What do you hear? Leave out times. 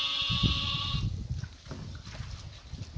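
Sheep bleating.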